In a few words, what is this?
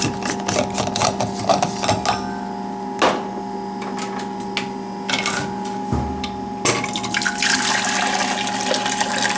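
pouring water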